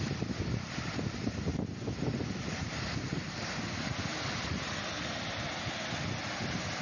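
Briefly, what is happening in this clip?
Water pouring over the full length of a dam's spillway crest as a steady rushing wash, the reservoir full and overflowing after flood inflow.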